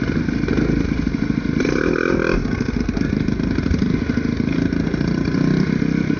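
Off-road trail motorcycle engines running, briefly louder about one and a half seconds in and again near the end.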